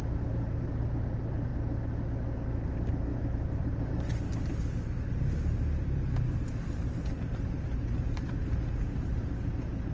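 Car engine idling, a steady low rumble heard from inside the cabin, with a few faint clicks.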